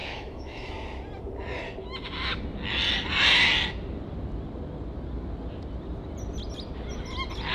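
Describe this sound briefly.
A flock of sulphur-crested cockatoos screeching.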